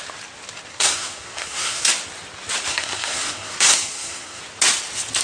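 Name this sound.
machete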